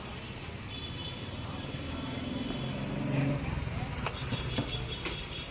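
A motorcycle engine running close by over steady street traffic noise, swelling louder about one and a half to three seconds in and then easing. A few light clicks come near the end.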